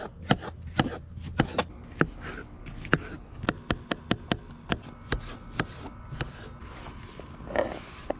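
Knife slicing mushrooms on a plastic cutting board: a string of sharp, irregular taps as the blade hits the board, two or three a second. Near the end, a short scrape as the sliced mushrooms are swept off the board into a plastic bowl.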